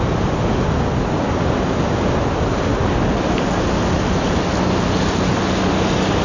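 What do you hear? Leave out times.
Storm waves on the Black Sea breaking, a continuous rush of surf and spray with wind buffeting the microphone.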